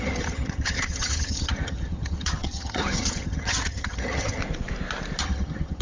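Airsoft guns firing in an exchange: about ten sharp snaps at uneven intervals. A low rumble on the microphone fades out about halfway through.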